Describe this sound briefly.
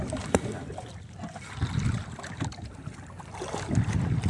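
Wind buffeting the microphone and water washing against the hull of a small outrigger fishing boat, uneven and gusting.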